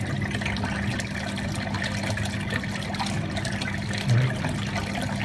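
Washing machine drain water running from the drain tube into an open floor-trap outlet: a steady rush of flowing water, with a low steady hum underneath.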